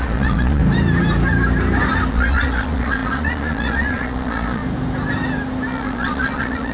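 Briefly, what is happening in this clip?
A large flock of migrating geese flying overhead, many birds honking at once in a continuous overlapping chorus.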